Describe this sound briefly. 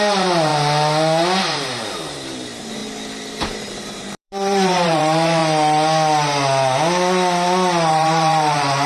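Chainsaw cutting through a coconut palm trunk.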